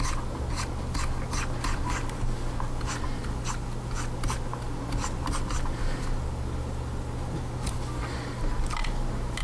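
Stylus flicking across a graphics tablet in quick short strokes, each a faint scratch, about three a second, over a low steady hum.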